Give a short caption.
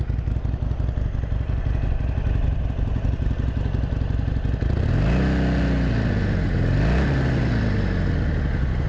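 A 2017 Harley-Davidson Sportster Iron 883's 883cc fuel-injected V-twin idling steadily.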